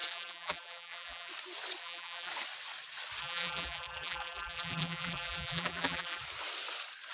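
Leaves and branches rustling and swishing as people push through dense shrubs on foot, with a few sharp snaps. A low rumble rises in the middle and fades about a second before the end.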